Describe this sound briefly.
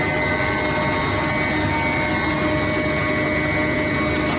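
Plastic film recycling pelletizing line running: the shredder-compactor and extruder make a steady machine noise with several steady whining motor tones.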